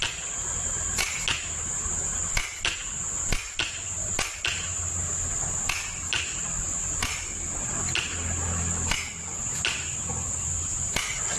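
Komatsu motor grader battery relay clicking sharply, about once a second and sometimes in quick pairs, as it is switched on and off straight from a battery. The relay is working again after its broken coil wire was soldered.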